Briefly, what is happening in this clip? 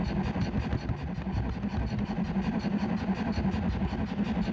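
A gauge 0 model train rolling along its track, heard from a camera riding on the train: a steady rumble and clatter of metal wheels on the rails.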